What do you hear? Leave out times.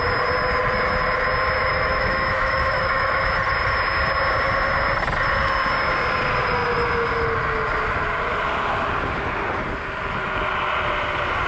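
Dual Pro (Dragon Lightning V2) dual-motor electric scooter ridden at around 45–50 km/h. Motor whine rides over wind buffeting on the microphone and the hum of its off-road tyres. The whine sinks in pitch as the scooter eases off.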